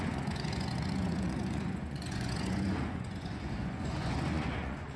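Engines of a custom twin-engine Harley-Davidson bagger built by Cory Ness, running steadily at low speed as the bike is ridden off.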